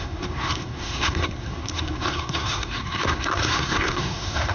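A picture book's paper page being handled and turned by hand: faint rustling and brushing, with a couple of sharp clicks about three seconds in.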